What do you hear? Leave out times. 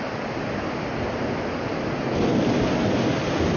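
Steady rushing noise throughout.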